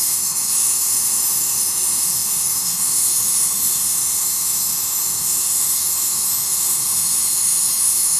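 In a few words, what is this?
gas torch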